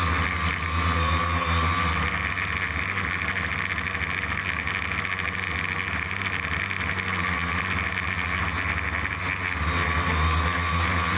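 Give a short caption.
Homemade quadcopter's brushless motors and propellers running steadily in flight, with small rises and falls in pitch. Heard up close from the frame, right beside one motor.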